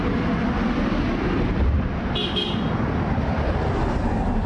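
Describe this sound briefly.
Roadside traffic noise under heavy wind on the microphone.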